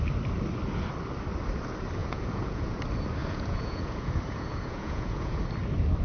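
Wind buffeting the microphone: a steady, uneven low rumble, with a few faint short high peeps over it.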